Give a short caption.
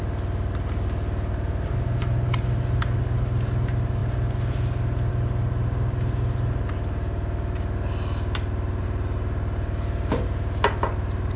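A steady low hum, with a few faint clicks and scrapes as plastic clips are worked onto a grass catcher bag's metal frame.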